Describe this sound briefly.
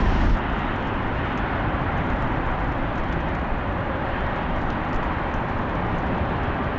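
Boeing 777 freighter's GE90 jet engines running at a distance.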